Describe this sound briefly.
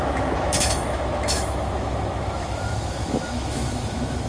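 ScotRail Class 43 High Speed Train pulling away: the diesel power car's engine running steadily under power.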